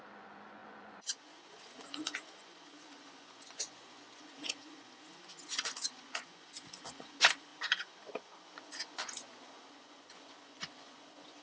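Knife and fork clicking and scraping on a ceramic plate in an irregular string of light, sharp clinks, after a low steady hum that cuts off about a second in.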